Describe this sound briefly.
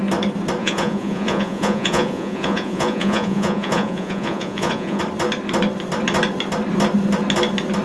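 Clausing surface grinder's front handwheel being cranked, driving the freshly reassembled column's gearing and lead screw to move the carrier, with rapid, irregular mechanical clicking and rattling.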